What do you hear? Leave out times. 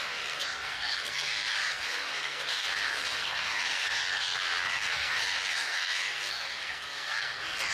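A large colony of grey-headed gulls calling, many birds at once, their calls overlapping without a break.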